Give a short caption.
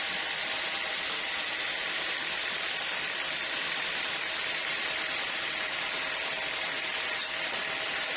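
Sawmill band saw running steadily and cutting through a teak log, a constant hiss with a high whine that does not change.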